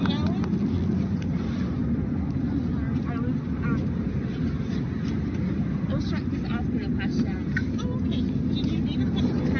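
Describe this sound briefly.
Steady low roar of an airliner's cabin noise in flight, heard through a phone recording.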